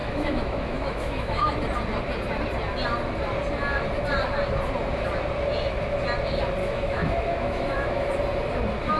Taipei, Taiwan - Take the MRT